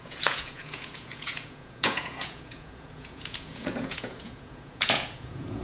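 Scissors snipping open a plastic frozen açaí pack, heard as a few sharp clicks and light handling noises, the loudest about two and five seconds in.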